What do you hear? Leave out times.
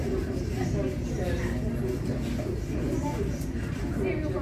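Indistinct chatter of several people over a steady low rumble.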